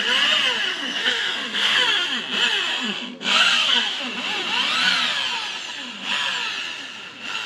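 Electric drill spinning a wet polishing sponge against a car headlight lens, buffing it with polishing paste. The motor whine keeps rising and falling in pitch as the trigger is squeezed and eased, and fades near the end.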